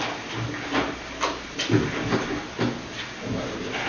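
Scattered light rustles and small knocks, irregular and a fraction of a second apart, typical of papers and pens being handled at a table over low room background noise.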